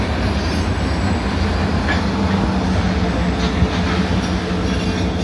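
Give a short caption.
Freight train passing on the rails: a continuous low rumble with wheel squeal and rail clatter, mixed with the running of an EMD GP-series ("Geep") diesel switching locomotive.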